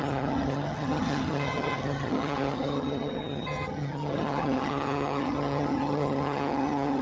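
Sports car engines revving hard again and again as a convoy approaches, the pitch climbing and dropping several times over a steady low engine drone.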